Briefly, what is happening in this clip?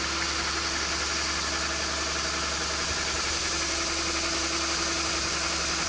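Kubota ANR460 combine running with its unloading auger turning, and harvested paddy rice pouring from the auger spout onto a growing pile in a truck bed with a steady hiss.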